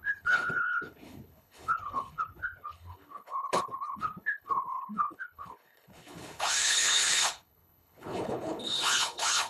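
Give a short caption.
A person whistles a short wandering tune over a few light knocks.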